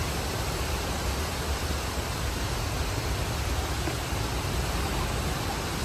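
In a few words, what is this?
waterfall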